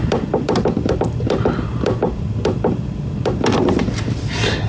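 Up button on a Dramm ProLine irrigation controller's keypad pressed again and again, a quick run of faint clicks that stops about three and a half seconds in, stepping a zone's run time up one minute at a time.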